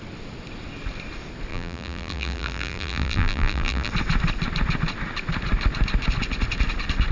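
Wind rumbling on the microphone and water lapping against the plastic kayak hull, getting louder about two and a half seconds in, with a fast run of faint ticks over it.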